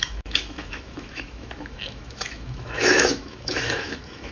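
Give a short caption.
Wet slurping of thin noodles from a bowl of chili-oil soup, with several loud slurps spread through and wet chewing and small mouth clicks between them.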